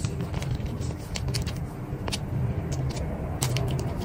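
Plastic sauce sachet crinkling and crackling in the hands as it is torn open, a run of small sharp crackles, over a low steady hum.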